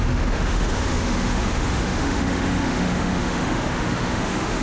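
Steady outdoor background rumble of distant traffic and wind, with a faint low hum running underneath.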